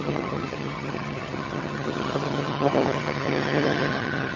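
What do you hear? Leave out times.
Steady engine noise of a vehicle.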